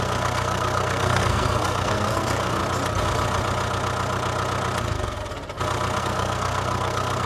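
Steady tractor engine running sound, laid over toy tractor play. It drops out briefly about five seconds in, then resumes, and fades near the end.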